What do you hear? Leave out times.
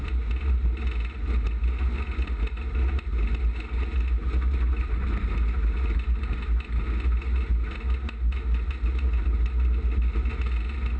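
Wheelbob, a wheeled summer bobsleigh, running fast down a concrete bobsleigh track: a loud, steady rumble of its wheels on the concrete, with heavy wind buffeting on the microphone at speed.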